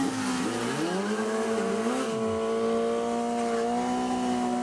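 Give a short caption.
Drag-racing sportbike doing a burnout: the engine is held at high revs while the rear tyre spins and squeals, the revs dipping a few times.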